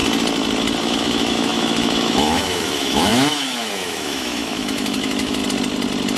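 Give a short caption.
Small Stihl two-stroke chainsaw running on its newly fitted ignition module.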